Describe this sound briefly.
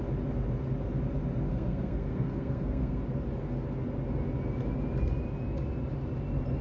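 Solaris Trollino 12 IV trolleybus driving: a steady electric drive hum over road noise.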